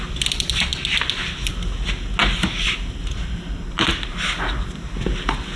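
Plastic protective film being pulled off its roll and pressed onto a vehicle's body panel, crackling and crinkling, with a quick run of crackles about half a second in and a few sharp snaps of the film.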